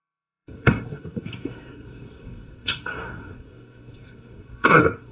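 After a moment of dead silence, mouth sounds of a person eating: two sharp smacking clicks about two seconds apart, then a louder, noisier smack near the end.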